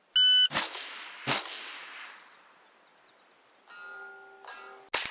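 Steel targets ringing as they are hit: sharp metallic clangs, two with long fading tails early on, then a fast string of clangs near the end.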